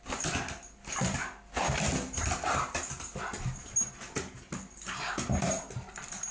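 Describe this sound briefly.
A small terrier scrambling about on a hardwood floor: clicking claws, taps and scuffles.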